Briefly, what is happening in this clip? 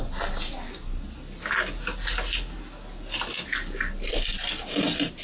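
Irregular sharp taps and crunches of birds pecking seed and corn off a hard balcony ledge, over a faint steady hum.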